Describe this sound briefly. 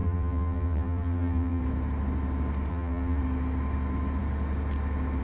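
A crane's engine running steadily.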